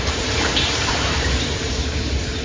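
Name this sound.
pouring liquid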